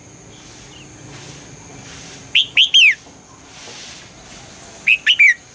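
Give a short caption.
Female red-whiskered bulbul calling: four short phrases, each of three or four quick whistled notes falling in pitch. This is the morning call a female gives to set a male singing.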